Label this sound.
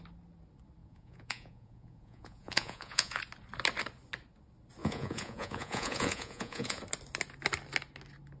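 plastic packaging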